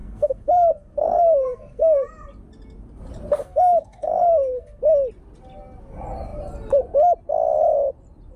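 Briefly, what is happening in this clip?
Male spotted dove cooing its call to draw a female.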